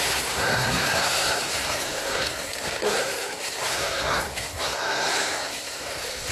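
Bicycle tyres rolling through a thick layer of dry fallen leaves, a rustling crunch that swells and fades, with one sharp click a little past halfway.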